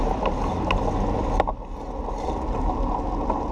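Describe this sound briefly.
Loud, dull wind buffeting and road rumble on a camera mounted on a moving bicycle, with occasional sharp clicks and rattles.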